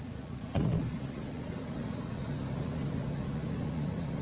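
A motor engine running with a steady low hum. About half a second in there is a sudden loud burst whose pitch drops quickly, and the hum runs louder after it.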